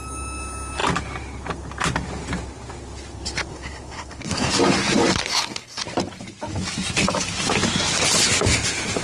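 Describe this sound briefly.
Cold start of a 2009 Polaris RZR 800S in sub-zero cold: clicks from the key switch.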